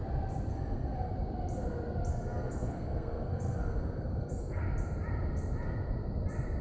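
A pack of deer-driving hounds baying on a chase, several long, drawn-out voices overlapping and growing stronger about two-thirds of the way in. Insects pulse high above them about twice a second.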